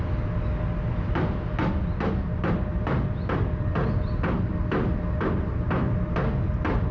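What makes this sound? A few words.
knocking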